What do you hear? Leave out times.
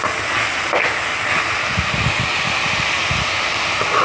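Metal spoon scraping and stirring chopped onions around a metal kadai in irregular strokes.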